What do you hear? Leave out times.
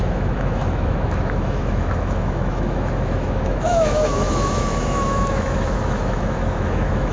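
Diesel engine of a large Neoplan coach running with a steady low rumble as it manoeuvres slowly.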